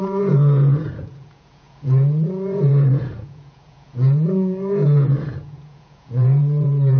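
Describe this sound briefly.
Lion roaring: a bout of about a dozen deep calls.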